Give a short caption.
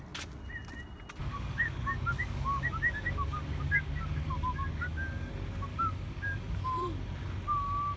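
A tune whistled in short, quick notes, carrying on through the whole stretch.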